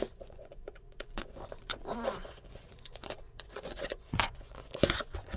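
Packing tape ripped off a cardboard shipping box and the flaps pulled open: a run of short tearing and scraping sounds with crinkling, the loudest rips in the second half.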